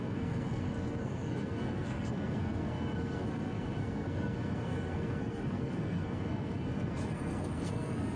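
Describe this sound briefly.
Steady cabin noise of a Boeing 737-800 airliner in flight on descent: the engines and the rush of air over the fuselage make a constant rumble with a few faint steady hums.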